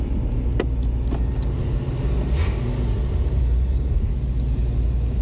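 A car driving slowly, heard from inside its cabin: a steady low rumble of engine and tyres, with a few faint clicks and a short swell of hiss about halfway through.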